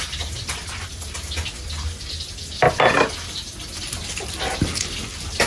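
Stone pestle knocking and grinding in a stone mortar (ulekan and cobek), crushing red chillies into a spice paste. A sharp double knock comes about three seconds in, with lighter knocks near the end.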